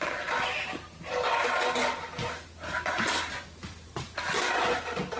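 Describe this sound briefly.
Plastic vacuum cleaner wand and floor nozzle dragged and knocked along a tile floor, scraping and clattering irregularly.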